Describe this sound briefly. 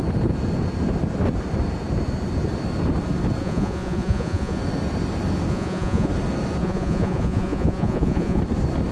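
Steady loud drone of an offshore vessel's deck machinery.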